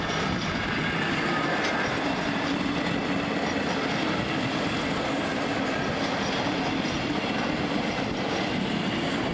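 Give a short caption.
Passenger train running past on the line, with wheels rumbling and clattering on the rails.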